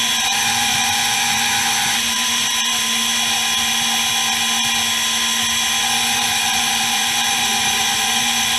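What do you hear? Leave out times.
Bench-top band saw running with a steady whine while cutting a small block of wood.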